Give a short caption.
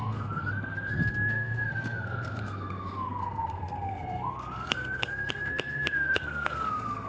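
Emergency vehicle siren wailing.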